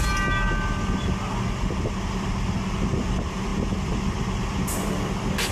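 Heavy equipment diesel engines running steadily, a crawler excavator and a wheel loader, making a continuous low drone. A couple of sharp clanks come near the end.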